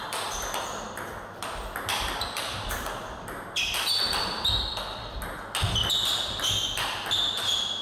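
Table tennis rally: the ball clicking back and forth off the bats and the table, two to three hits a second.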